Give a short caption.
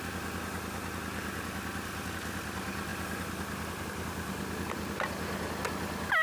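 Meowing.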